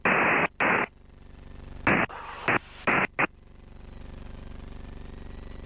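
Several short bursts of radio static over the headset intercom, under which the Van's RV-9A's engine runs at idle. The engine hum builds a little, holds steady and cuts off suddenly near the end.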